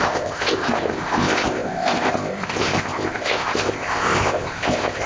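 Bare feet splashing and squelching through shallow muddy water as several people wade along in single file, with an irregular run of splashes, several a second.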